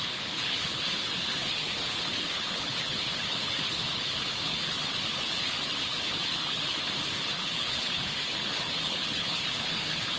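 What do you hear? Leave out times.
White-water rapids of a rocky stream rushing over boulders: a steady, unbroken hiss of water.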